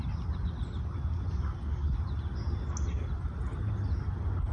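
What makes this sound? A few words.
outdoor ambience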